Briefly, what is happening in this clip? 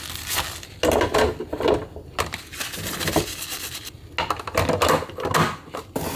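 Clear plastic food-storage containers being wiped with a cloth and handled, with many knocks and clatters of plastic on a countertop. Later a plastic bag of panko breadcrumbs rustles and the crumbs are poured into a plastic canister.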